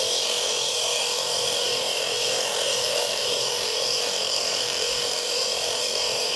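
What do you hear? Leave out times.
Small portable air compressor running steadily with a loud buzz, most likely re-inflating the freshly plugged tyre.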